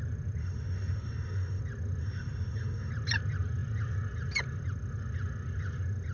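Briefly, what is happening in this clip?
Peregrine falcon chick cheeping while being fed.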